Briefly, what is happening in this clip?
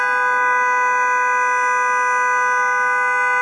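Car horn sounded by a dog leaning on the steering wheel.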